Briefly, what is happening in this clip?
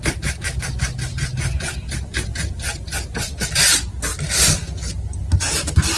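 Paintbrush bristles rubbing across a canvas panel in a quick run of short, faint scratchy strokes, with a couple of longer, louder scrapes.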